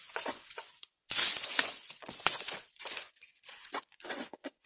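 Egrek (sickle blade on a long pole) cutting into the fibrous stalks of oil palm fronds: irregular rasping, tearing strokes with clicks and rustling of the fronds.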